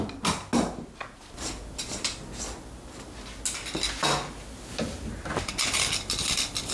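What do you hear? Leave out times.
Fabric being handled on a wooden table: rustling cloth with sharp clicks and light clinks.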